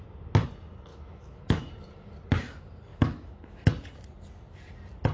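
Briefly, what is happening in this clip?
A basketball bouncing on a concrete court: about a dozen sharp thuds at uneven intervals.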